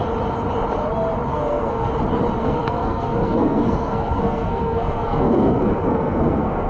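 Ancheer e-bike on the move: a steady rush of wind on the handlebar camera's microphone with road traffic, over a steady whine from the bike's hub motor. The noise swells briefly twice in the second half.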